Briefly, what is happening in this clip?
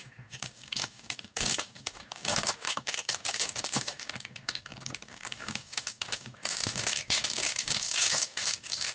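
Clear plastic shrink-wrap being torn and peeled off a Poké Ball tin and crumpled in the hands.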